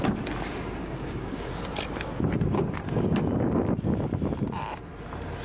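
Wind rumbling on the microphone, with handling noise, a sharp click shortly after the start and a few lighter knocks around two to three seconds in.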